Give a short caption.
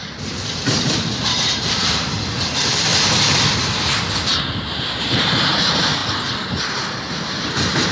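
Double-stack container train of articulated well cars rolling past close by.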